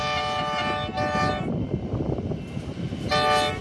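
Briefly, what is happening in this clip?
Train horns sounding in a run of separate blasts, long and short, each a chord of several tones.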